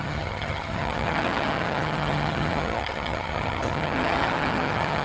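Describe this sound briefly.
Off-road 4x4 engine revving in three surges, its pitch climbing and dropping back each time, with a hiss that swells along with the revs.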